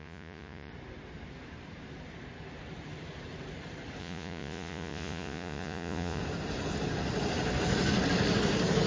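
ZiU-682 trolleybus approaching on a wet street: a steady hiss of tyres and running noise that grows louder, loudest near the end.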